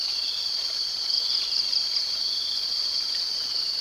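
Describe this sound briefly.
A steady, high-pitched chorus of insects, with a light pulsing texture.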